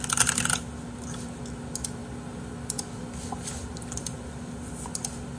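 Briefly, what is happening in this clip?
Typing on a computer keyboard.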